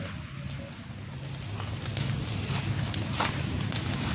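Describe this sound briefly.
Steady chorus of crickets, a continuous high ringing drone.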